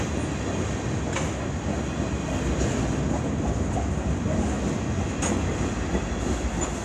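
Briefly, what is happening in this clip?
Freight train's autorack and tank cars rolling past.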